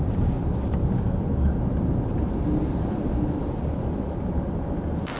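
A low, steady outdoor rumble with no voices, which drops away about four and a half seconds in.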